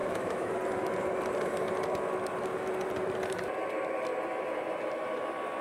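O-gauge model diesel locomotive running with its onboard engine sound playing a steady diesel drone, over the rumble of the train rolling on the track, with light clicks midway. The sound shifts abruptly about three and a half seconds in.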